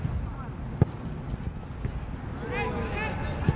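A football being kicked twice on a grass pitch: a sharp thud about half a second in and another near the end, with players shouting and wind rumbling on the microphone.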